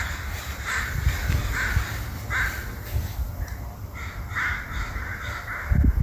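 A bird giving repeated crow-like caws, about two a second with a short pause midway. Near the end a loud low rumble on the microphone.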